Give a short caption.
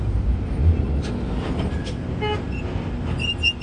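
City street traffic.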